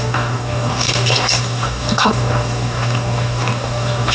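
A Korean steamed bun (hoppang) being handled and eaten: a few short, soft rustles and mouth sounds as its paper liner comes off and it is bitten, over a low steady hum.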